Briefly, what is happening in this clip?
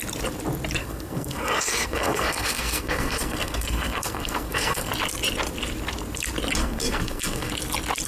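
A person chewing and biting food close to the microphone.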